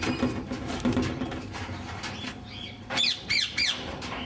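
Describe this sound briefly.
Grey Indian ringneck parakeet chattering quietly.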